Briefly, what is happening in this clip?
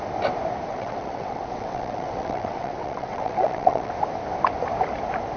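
Shallow stream water flowing and gurgling steadily.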